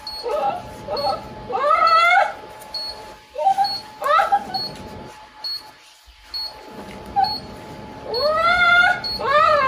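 An animal's repeated high whining cries, each one rising in pitch, coming in several bouts with a quiet gap in the middle. Faint short beeps repeat regularly behind them.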